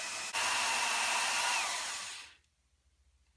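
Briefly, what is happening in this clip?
Corded power drill with a 90-degree right-angle attachment, boring into wood with a Forstner bit.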